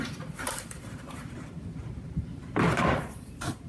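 A cut-open cardboard cereal box being handled and laid flat: a few short scrapes and rustles of cardboard, the loudest about three seconds in.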